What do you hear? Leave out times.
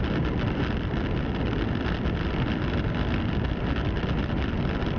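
Steady, loud wind rush buffeting the microphone of a camera mounted on a vehicle descending a mountain road at speed, with no distinct engine note.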